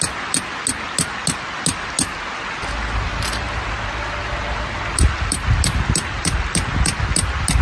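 Metal tent peg being hammered into gravel ground for an awning guy line: sharp, ringing metal-on-metal strikes about three a second. There is a run of about seven strikes, a pause of about three seconds, then about nine more.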